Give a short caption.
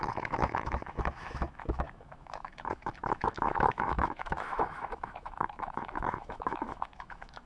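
A French bulldog eating a raw-meat meal.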